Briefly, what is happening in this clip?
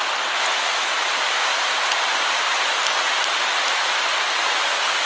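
Steady rushing of a small river in flood, its water running high and fast after a thunderstorm.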